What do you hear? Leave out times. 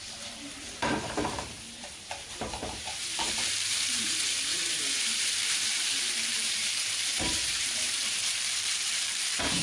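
Noodles sizzling as they fry in a pan for chow mein, with chopsticks and utensils knocking against the pan now and then.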